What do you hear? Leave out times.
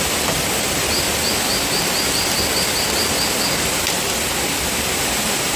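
Steady outdoor hiss with a thin high whine.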